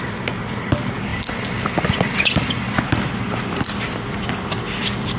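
A basketball bouncing on an outdoor hard court as it is dribbled. A few sharp bounces come about half a second apart at first, then irregular ones up to about three and a half seconds in, after which it goes quiet.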